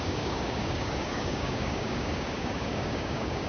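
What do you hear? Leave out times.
Mountain stream rushing over boulders and a small waterfall: a steady, even rush of water.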